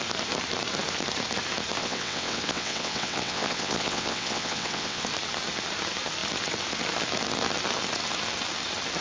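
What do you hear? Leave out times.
Steady rain falling, an even, unbroken patter with no let-up.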